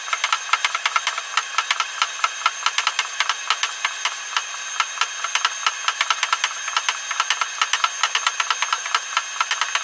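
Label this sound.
test rig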